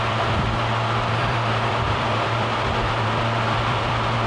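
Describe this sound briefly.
Electric fan running with a steady low hum and airy rush.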